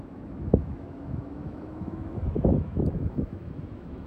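Wind buffeting the microphone, with a faint steady hum in the first half, one sharp knock a little under a second in, and a cluster of low bumps near the end.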